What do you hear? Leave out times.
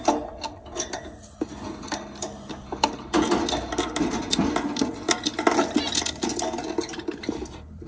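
Handling noise at a wooden budgie nest box and coconut-fibre nest.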